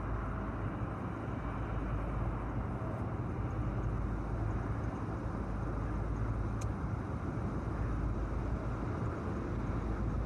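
Low, steady rumble of Huron & Eastern diesel locomotives approaching in the distance, growing slowly louder.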